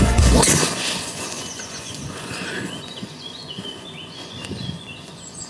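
A golf club strikes the ball off the tee with one sharp crack about half a second in; the golfer reckons he is catching his tee shots a little low on the clubface. Then birds chirp and twitter.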